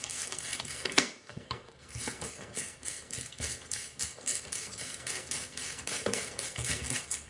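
Plastic trigger spray bottle squirting onto a moldy plywood subfloor in a rapid string of short hissing sprays, a few a second, after a sharp click about a second in.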